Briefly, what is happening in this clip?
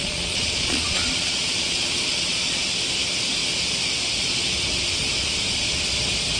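A steady, even high hiss with no clear events in it.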